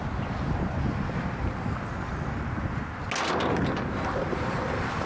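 Skateboard wheels rolling on concrete, a steady rumble, broken by one loud, sharp clack of a board about three seconds in.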